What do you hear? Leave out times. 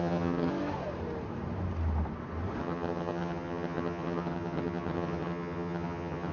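Noble M400's twin-turbocharged 3.0-litre Ford Duratec V6 heard from inside the cabin under way on the highway.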